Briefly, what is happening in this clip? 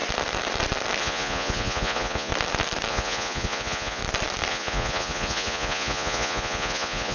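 Six Pyrotrade Crackling Action Extrem crackling fountains burning at once: a dense, unbroken crackle of countless tiny pops over a steady hiss of sparks, strongest in the high end.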